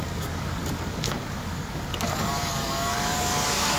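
Car cabin in heavy rain: steady low engine and road rumble under rain hiss, with a few sharp taps on the body. About two seconds in, an electric power-window motor whines for roughly two seconds as the side glass lowers, and the rain hiss grows louder.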